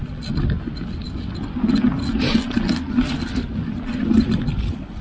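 Mountain bike rolling along a dirt forest trail covered in fallen leaves: a steady low rumble of tyres and wind, with scattered sharp clicks and rattles from the bike over the rough ground.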